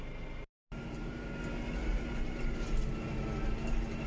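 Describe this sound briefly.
Tractor engine running, heard from inside the cab.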